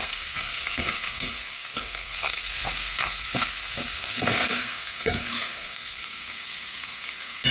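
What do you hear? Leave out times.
Fresh-cut corn kernels sizzling in a pot while a metal spoon stirs them, with frequent sharp clicks and scrapes of the spoon against the pot.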